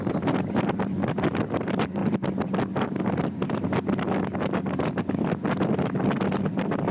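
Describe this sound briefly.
Boat running under way: a steady engine drone under heavy, irregular wind buffeting on the microphone.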